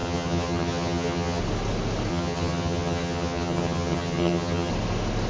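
Bus diesel engine idling steadily at a standstill, heard from inside the bus as a constant low hum.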